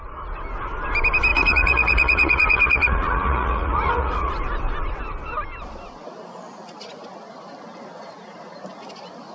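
Many birds of a large flock calling loudly at once, their calls overlapping, with a rapid run of evenly repeated notes from about one to two and a half seconds in. The calling fades out about five and a half seconds in, leaving a faint background.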